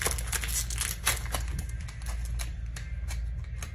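Foil Pokémon booster-pack wrapper crinkling and crackling as it is handled, busiest in the first second and a half and then in sparser crackles.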